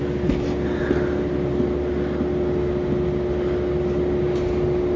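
Steady mechanical hum holding one tone throughout, with a light click about half a second in as a carbon fiber trim strip is pressed onto the plastic door panel.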